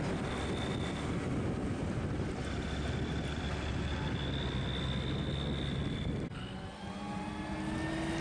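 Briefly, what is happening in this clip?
Claas Jaguar self-propelled forage harvester and Steyr tractors running at work in the field.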